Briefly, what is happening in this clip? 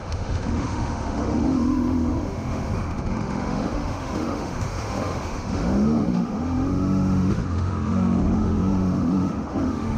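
Dirt bike engine ridden hard off-road.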